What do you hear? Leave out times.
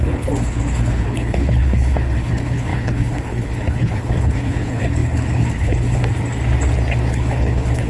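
Mother cat licking and mouthing her newborn kitten just after its birth: a run of small, irregular wet clicks and smacks.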